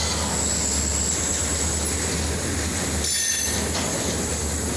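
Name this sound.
freight train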